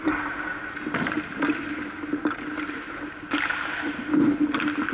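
Ice hockey practice on the rink: skate blades and goalie pads scraping across the ice and sharp clacks of sticks and pucks, repeated irregularly, the loudest knocks about three and a half and four and a half seconds in. A steady hum runs underneath.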